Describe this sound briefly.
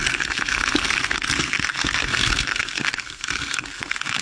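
Waterfall water rushing and spattering close by, a loud dense crackling hiss like heavy rain on a surface.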